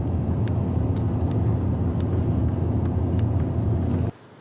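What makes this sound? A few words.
vehicle interior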